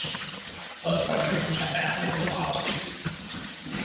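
A man's voice talking faintly in the background, the words unclear, with a couple of light knocks.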